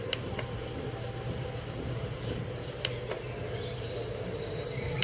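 A Feather the Owl diffuser's built-in sound mode playing through its small speaker: sparse chirps and clicks over a steady low hum.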